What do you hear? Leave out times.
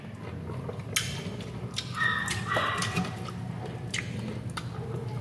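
Close-up biting, chewing and sucking on juicy fresh pineapple, with many short wet smacking clicks.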